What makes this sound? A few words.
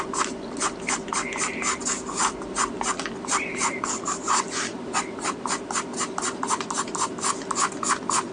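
coloured pencil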